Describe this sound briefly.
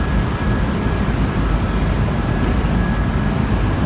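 Steady city street traffic noise: car engines running and vehicles moving on the road, an even rumble with no sudden events.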